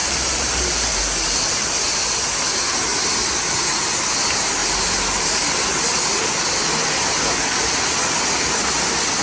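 Turgut Waterfall's water rushing in a steady, even roar of noise, unchanging throughout.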